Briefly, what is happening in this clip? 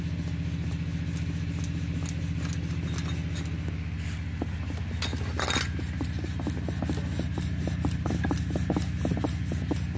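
Kitchen utensils being handled.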